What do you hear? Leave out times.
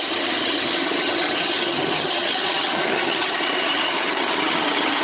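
Tractor-mounted McConnel circular-saw branch cutter running with its saw blades spinning and cutting into branches, over the steady running of the New Holland tractor's engine.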